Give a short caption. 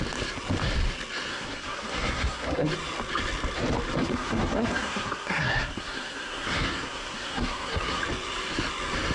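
Mountain bike riding down a dirt forest trail: tyres rolling over loose soil and leaf litter.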